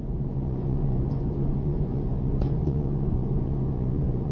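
2003 Acura TL Type S's 3.2-litre V6 idling, heard from inside the cabin as a steady low hum, with a couple of faint clicks.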